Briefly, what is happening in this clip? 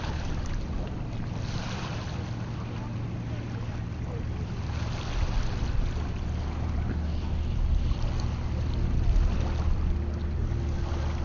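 Wind buffeting the microphone at the waterside.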